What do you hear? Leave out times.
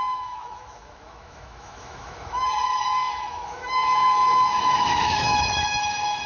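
WAP7 electric locomotive's shrill horn blowing in blasts.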